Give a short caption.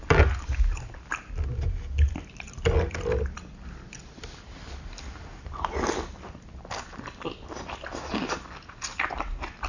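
Close-up chewing and slurping of bakso, Indonesian meatball soup, with irregular clicks of a spoon and chopsticks against the bowl.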